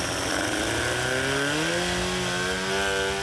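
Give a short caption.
1990s 30 hp Evinrude two-stroke outboard running during a cold-start warm-up, steady with no lean sneeze or popping.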